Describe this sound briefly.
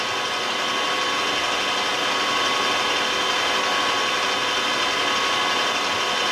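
Vertical milling machine running with a small 1/4-inch end mill cutting a slot in a metal sleeve: a steady, dense mix of motor hum, spindle whine and cutting noise.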